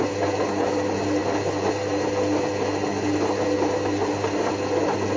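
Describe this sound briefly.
Hoover WDYNS654D washer-dryer's drum motor turning the drum during the cotton cycle's first rinse.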